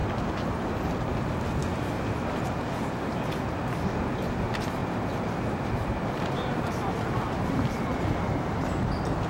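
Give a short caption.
Steady city street noise, with traffic running in the background and faint voices, plus a few small clicks.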